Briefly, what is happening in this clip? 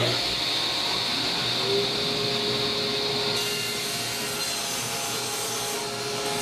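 Cabinet table saw running and crosscutting Baltic birch plywood on a crosscut sled.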